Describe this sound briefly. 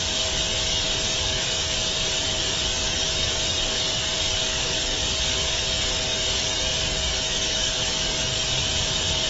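Steady faint hiss of the recording's background noise, with a faint steady hum beneath it and nothing else happening.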